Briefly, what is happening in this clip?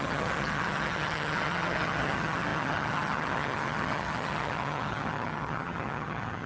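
Road traffic: vehicles passing one after another.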